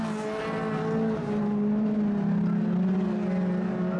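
Several folkrace cars racing on a dirt track: their engines run together at high revs, several engine notes overlapping and held nearly steady.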